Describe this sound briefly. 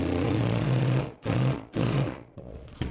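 Cordless drill-driver driving a 2¼-inch screw through a particleboard back cleat into a wall stud.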